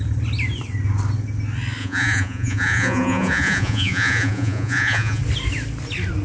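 A crow cawing five times, about 0.6 seconds apart, midway through, with small birds chirping throughout over a steady low hum.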